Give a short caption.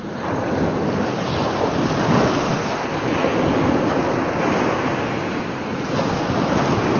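Small ocean waves breaking and washing up onto a sandy beach.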